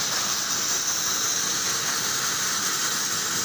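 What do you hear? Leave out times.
A loud, steady hiss of escaping air from the reinforcing mesh welding machine's pneumatics.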